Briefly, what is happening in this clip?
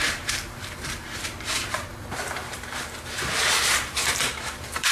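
Pink foam insulation mold being cut apart and the papier-mâché shell of brown paper and flour paste worked off it: irregular scraping and crackling strokes.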